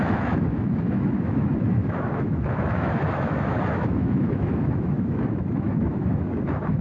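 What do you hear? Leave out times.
Strong wind buffeting the microphone in a constant low rumble, with irregular surges of rushing hiss from gusts and breaking waves on a rough sea.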